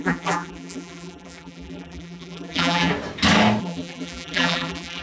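A few light clicks, then two loud bangs in quick succession about two and a half seconds in, and a lighter one near the end, like a door or hard fixture being knocked and shut.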